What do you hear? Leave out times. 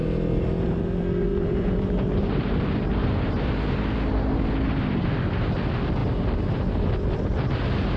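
Stock Kawasaki Ninja 400 parallel-twin engine accelerating hard through the gears, its pitch climbing and dropping back at each of several upshifts before settling into a steadier high run.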